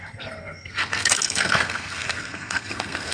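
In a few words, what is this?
fish handling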